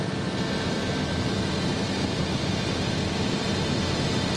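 Steady industrial background noise of a plating shop: an even hiss with faint steady hum tones, unchanging throughout.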